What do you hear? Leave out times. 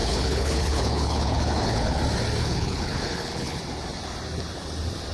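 Heavy container trucks' diesel engines and tyres passing by on a highway, a low drone that swells and fades as each truck goes past.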